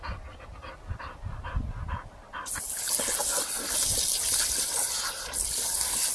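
A boxer dog panting quickly, about four breaths a second. From about two and a half seconds in, dense splashing takes over as it wallows and digs in a muddy puddle, pausing briefly once.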